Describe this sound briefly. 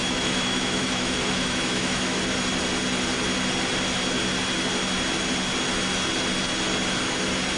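Steady whooshing hum of a laboratory blower.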